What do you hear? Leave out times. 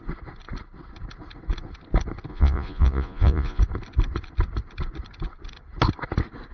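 Irregular thumps and rubbing knocks from a body-worn action camera jostling on a running dog.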